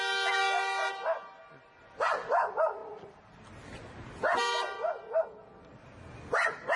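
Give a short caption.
A long, steady horn tone.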